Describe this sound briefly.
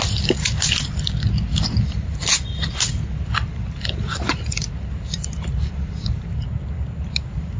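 A pig-tailed macaque biting and chewing a ripe mango: scattered, irregular wet clicks and smacks.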